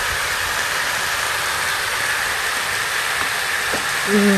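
Lamb flap pieces frying in a wok, a steady sizzle.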